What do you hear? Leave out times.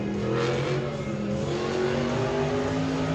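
Lifted Jeep Cherokee off-road truck's engine revving up and down under hard throttle.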